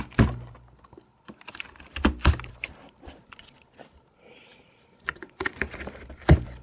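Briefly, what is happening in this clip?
Cat biting and tearing corrugated cardboard with its teeth.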